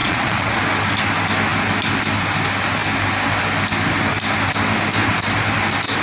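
Irregular small, sharp metallic clicks and taps, a few at first and then more often from about two seconds in, as needle-nose pliers work the coil on a rebuildable atomizer mounted on a metal box vape mod.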